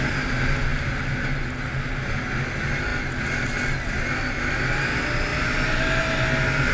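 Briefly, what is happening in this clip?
Can-Am ATV engine running steadily while riding along, its pitch rising and falling gently with the throttle, with some wind noise.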